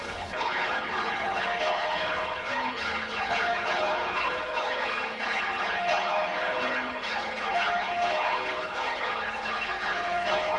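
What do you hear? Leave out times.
Church tower bells being change-rung: the bells strike one after another in steady, repeating rounds that run down the scale, without a break.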